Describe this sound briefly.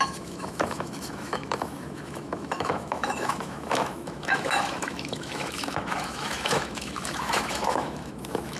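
Rusty steel pedal-cluster parts being scrubbed and swished with brushes in a plastic pan of purple degreaser: liquid sloshing and splashing, with irregular clinks and scrapes of metal on metal and against the pan.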